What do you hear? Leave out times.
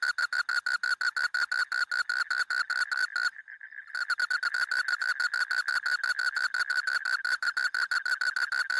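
Frog calling.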